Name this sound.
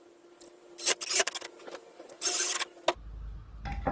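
cordless drill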